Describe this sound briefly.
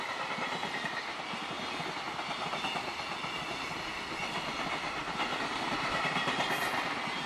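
A long JR Freight container train passing close by.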